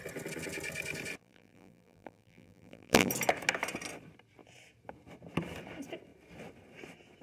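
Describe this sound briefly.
Rapid buzzing crackle from a lit incandescent bulb struck by water, cracking, with its filament arcing.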